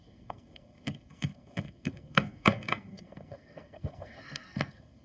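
Small plastic toy animal figure tapped against a hard surface in a run of sharp clicks, about three a second, then two more near the end.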